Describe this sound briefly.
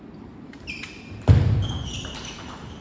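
Table tennis balls clicking off table and paddles, about eight sharp pops each with a short ringing ping, echoing in a large hall.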